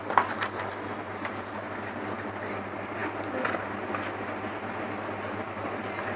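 A sheet of paper being handled on a tabletop: lifted, turned and laid flat, with a few soft rustles and light taps scattered through, over a faint steady hum.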